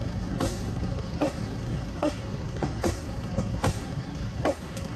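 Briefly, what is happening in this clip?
Repeated hard blows of a hand tool on a log.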